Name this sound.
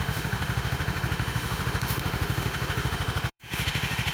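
vehicle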